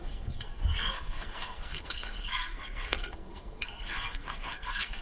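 Metal spatula scraping and clinking against a griddle pan in short, irregular strokes, working loose an egg-topped chapti pitha.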